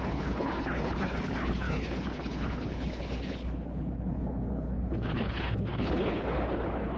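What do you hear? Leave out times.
Film air-raid soundtrack: dense machine-gun fire and explosions over the drone of biplane engines.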